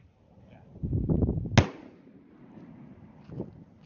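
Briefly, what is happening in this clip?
8-shot Roman candle firing.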